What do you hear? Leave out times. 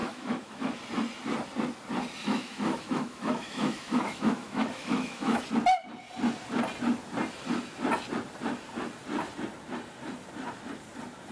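LMS Fowler Class 7F 2-8-0 steam locomotive pulling away with a goods train.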